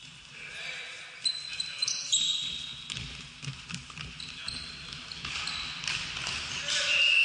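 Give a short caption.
Futsal play on a sports-hall floor: ball kicks and bounces echoing around the hall, short high shoe squeaks on the court, and players calling out.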